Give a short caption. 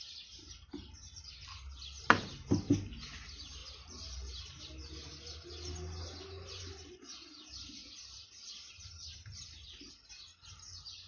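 Small birds chirping rapidly and without a break, with a few sharp knocks of the tin and glue gun being handled.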